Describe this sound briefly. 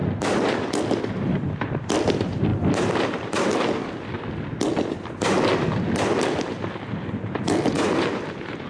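Showtime Fireworks "Dungeons of Doom" consumer firework cake firing without pause.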